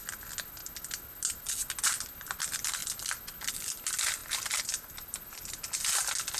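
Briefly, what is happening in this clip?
A trading card pack's foil wrapper crinkling and crackling as it is torn open and handled, in irregular rustles and sharp crackles.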